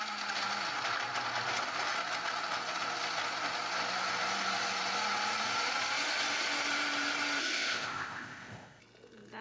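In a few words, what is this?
blender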